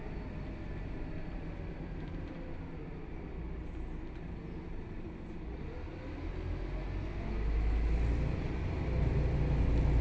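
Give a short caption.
Scania K280 city bus's rear-mounted nine-litre five-cylinder diesel and drivetrain heard from inside the passenger cabin, with light interior rattles. The engine eases off and falls in pitch as the bus slows.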